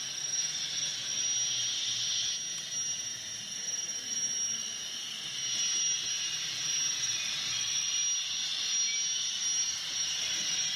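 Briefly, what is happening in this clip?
HO scale model trains running on the layout.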